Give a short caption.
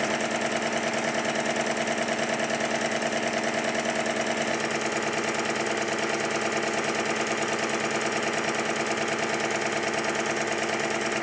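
Stuart triple expansion model steam engine running steadily on compressed air, a fast even beat of exhaust and clattering motion work.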